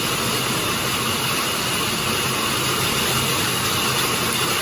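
Steady background hum and hiss with no distinct knocks or clicks.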